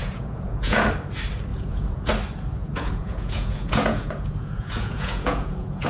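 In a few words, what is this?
kitchen handling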